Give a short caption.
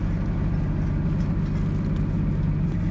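Heavy engine of the concrete pumping equipment running steadily at a constant speed, with light scrapes of a bowl float being worked across the wet concrete.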